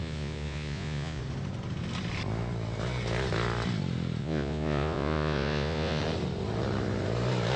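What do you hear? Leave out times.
Off-road motorcycle engines running at low revs, rising and falling a little as the bikes are ridden slowly over rocks.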